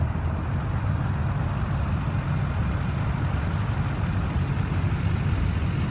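Steady low rumble of vehicle noise with a broad hiss over it, unchanging throughout.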